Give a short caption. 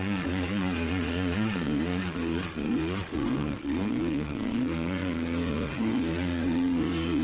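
2020 KTM 300 XC TPI's fuel-injected two-stroke single-cylinder engine revving up and down under load as the dirt bike climbs a trail.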